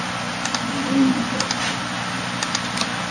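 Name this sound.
hum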